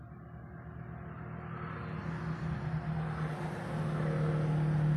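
A motor vehicle's engine rumble with a steady low hum, growing steadily louder as it approaches.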